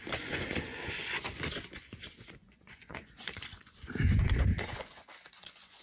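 Crinkling and rustling of a paper instruction leaflet being handled, with scattered small clicks. A short low rumble of handling noise on the hand-held phone comes about three and a half seconds in.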